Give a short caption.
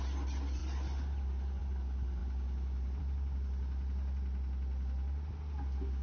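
Tata Hitachi crawler excavator's diesel engine running steadily with a deep hum as the machine works its boom and bucket.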